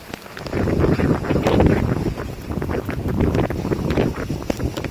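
Wind buffeting the microphone: a low rumble that rises about half a second in and eases off near the end, with scattered light clicks over it.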